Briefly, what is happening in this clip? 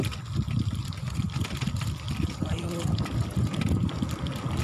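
Wind buffeting the microphone of a camera riding along on a moving bicycle.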